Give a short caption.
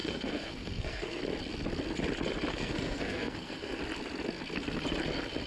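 Mountain bike riding fast down a dirt singletrack: a steady rumble of tyres on the trail, with frequent short knocks and rattles as the bike goes over rough ground.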